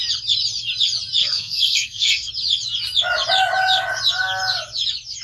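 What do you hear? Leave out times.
Chicks cheeping continuously in a rapid, high-pitched chorus.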